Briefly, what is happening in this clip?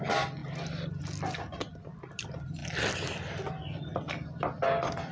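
A person eating wet rice by hand from a steel plate: fingers squelching through the rice and tapping the plate, with wet chewing and mouth smacks that come as a scattering of short sharp clicks.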